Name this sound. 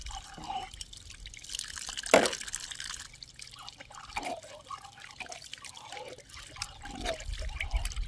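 water tap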